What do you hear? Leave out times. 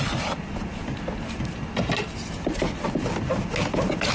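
Butter being spread over rolled dough with a silicone spatula on a glass tray: scattered light clicks and taps.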